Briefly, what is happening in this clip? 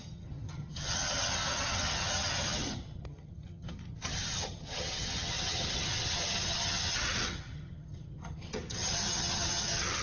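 Cordless drill/driver driving screws into a metal battery cabinet panel: two short trigger blips with a rising whine.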